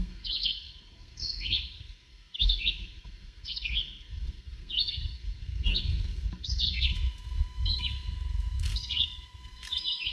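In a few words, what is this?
bird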